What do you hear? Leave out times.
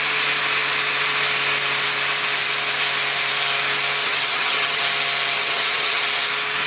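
Angle grinder with a polishing wheel running steadily against an aluminium knife blade, buffing it: a steady motor whine under the hiss of the wheel rubbing the metal.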